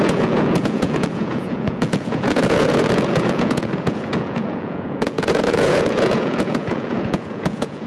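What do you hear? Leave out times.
Loud, continuous barrage of a Pirotecnia Caballer FX castillo fireworks display: aerial shells and ground effects bursting in rapid, overlapping bangs and crackle with no let-up.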